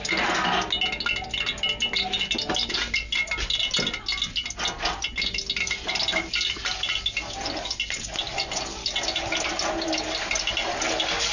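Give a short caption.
Small fish frying in hot oil in a wok over a wood fire.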